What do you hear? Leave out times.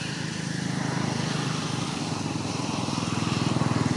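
A motor vehicle's engine passing by.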